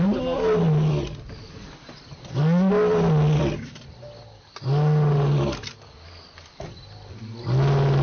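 Male lion roaring: four loud, drawn-out calls about two and a half seconds apart, each about a second long, with a pitch that rises and then falls.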